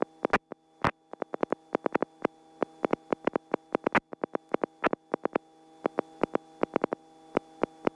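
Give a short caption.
Helicopter headset intercom audio.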